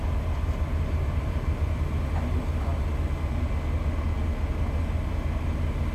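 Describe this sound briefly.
Hong Kong double-decker tram heard from on board: a steady rumble over street traffic while it stands.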